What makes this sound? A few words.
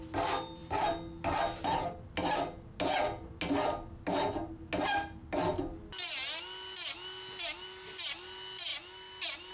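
file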